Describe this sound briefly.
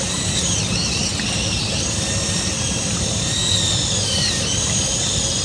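Radio-controlled crawler crane's motors and gears whining as the clamshell bucket is worked in sand, the high whine gliding up and down in pitch with motor speed over a steady low hum.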